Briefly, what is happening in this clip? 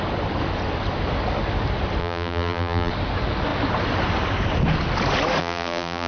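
Outboard motor on an inflatable boat running at a steady hum.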